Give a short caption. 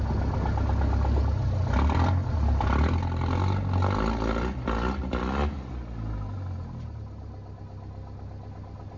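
Mercedes engine of a rebuilt GAZ-63 off-road truck running and revving under load as the truck crawls up onto concrete blocks.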